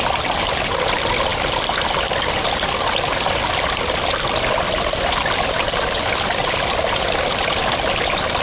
Trefaldighetsdalen, Sollefteå, Sverige - Trefaldighetsdalen
TREFALDIGHETSDALEN
Listen!
Follow the steep trail into the ravine
For each step the ravine embraces you
Breath new air!
Follow the red iron brook
Listen!
Birds, insects, fern leaves rustle
Step the footbridge, sit down on it near the well
Healing powers over centuries
Still now?
Listen!
They drank the water and washed their bodies here
Wells water´s totally clear, cool
flowing north joining iron brook water
Listen, and feel the water!
Breathe in! Breathe out!
Welcome to the well now! Sit down!
Put your hands in the water and wash yourself!
Then follow the brook down to the river
Västernorrlands län, Norrland, Sverige, July 2020